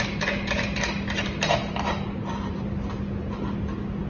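Light metal clicks of a pendant light's retainer nut being turned by hand on the threaded rod against the canopy cover, about three a second for the first two seconds, then stopping. A steady low hum runs beneath.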